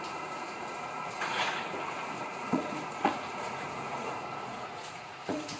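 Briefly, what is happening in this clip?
Kitchen tap running in a steady hiss.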